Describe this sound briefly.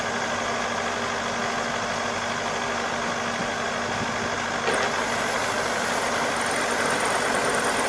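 Four-row combine harvester's engine running steadily.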